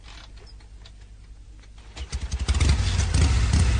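Harley-Davidson Evolution 1340 V-twin of a 1991 Softail starting: a faint low hum and a few clicks, then about two seconds in the engine catches and runs with a loud low pulsing.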